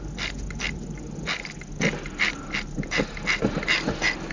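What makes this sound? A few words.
fishing reel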